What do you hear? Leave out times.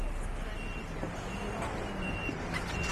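Road traffic on a city street: a steady rumble of passing cars.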